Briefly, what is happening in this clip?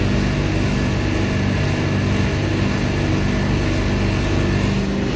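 A steady low mechanical hum with a constant pitch.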